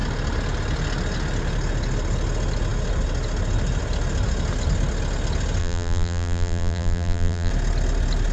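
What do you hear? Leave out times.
Toyota Land Cruiser's 4.5-litre V8 turbo diesel idling with a steady low hum.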